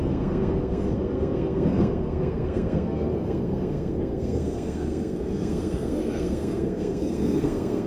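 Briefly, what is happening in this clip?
Moscow Metro train running through a tunnel, heard from inside the car: a steady loud rumble of wheels on rails with a constant hum.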